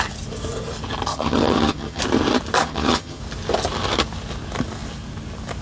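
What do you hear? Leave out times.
Ice being chewed close to the microphone: three bouts of loud, crisp crunching.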